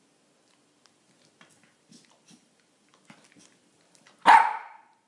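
A small dog barks once, loudly, near the end, after faint crinkling of a foil snack-bar wrapper.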